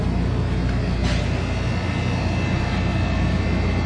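Steady low hum and rumble of a shop's background noise, with a faint click about one and a half seconds in.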